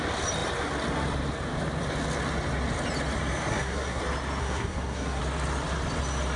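Large diesel crawler bulldozer running steadily under load as it pushes a pile of loose material: a constant deep engine hum beneath a dense mechanical din.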